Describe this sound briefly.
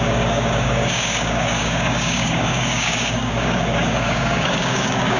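Kubota U-40 mini excavator's diesel engine running steadily at working throttle, driving a hydraulic flail mower attachment that shreds tangled vines and brush, a continuous mix of engine drone and whirring, chopping noise.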